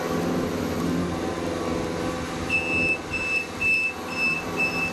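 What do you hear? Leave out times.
Skid steer loader working with its diesel engine running, its reverse alarm beeping in short runs.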